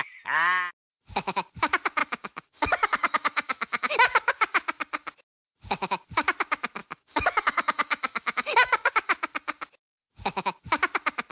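Rapid, pulsing laughter, about five bursts a second, in several long bouts broken by short silences.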